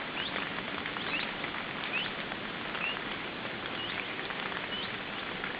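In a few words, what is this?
bird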